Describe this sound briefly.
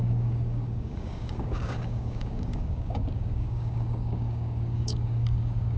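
Baitcasting reel being cranked through a retrieve, its gears giving a steady low hum with a few light clicks.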